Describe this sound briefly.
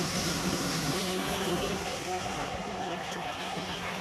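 Outboard motor driving a long wooden marsh boat at speed.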